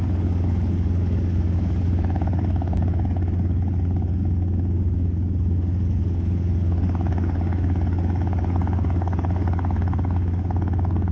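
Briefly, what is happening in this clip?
Robinson R22 helicopter in a straight-in autorotation, heard from inside the cabin: a steady low drone of the main rotor and four-cylinder piston engine.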